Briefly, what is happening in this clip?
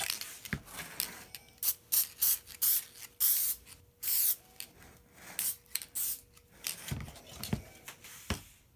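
Hand trimming of cured, foamed-out Gorilla Glue on an EPP foam wing with a blade and fine saw: rubbing, scraping strokes.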